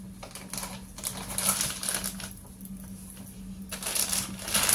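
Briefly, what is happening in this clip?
Clear plastic wrapping crinkling and rustling as it is handled and pulled off a walking stick, in two main bouts.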